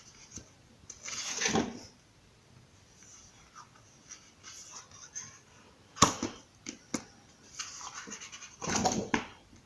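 Pages of a large paperback colouring book being turned and handled: soft paper swishes and rustles, with a sharp click about six seconds in.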